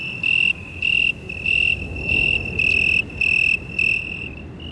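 A male tree cricket singing by rubbing its raised wings together. It gives a clear, high chirp about twice a second, which runs into one longer unbroken trill about four and a half seconds in.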